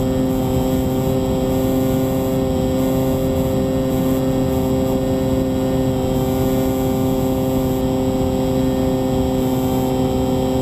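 Model aircraft's motor and propeller heard from its onboard camera: a steady hum held at one pitch, with wind rushing over the microphone.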